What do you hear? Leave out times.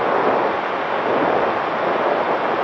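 Small fixed-wing UAV in flight, heard through its onboard camera's microphone: a loud, steady rush of airflow mixed with the motor and propeller running.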